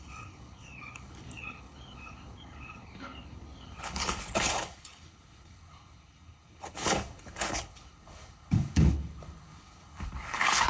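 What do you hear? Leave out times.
Metal baking trays scraping and clanking against the brick floor of a wood-fired oven as loaves of bread are drawn out.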